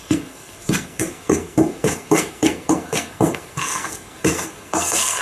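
Metal spoon stirring dry flour in a stainless steel bowl, clinking against the side of the bowl about three times a second, then one longer scrape near the end.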